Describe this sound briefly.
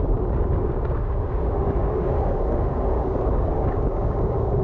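Loud, steady wind rush on a bike-mounted GoPro's microphone while riding a road bike at speed, with a constant low hum from the ride.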